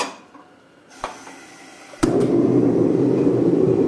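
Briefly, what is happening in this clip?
A few light metal clinks.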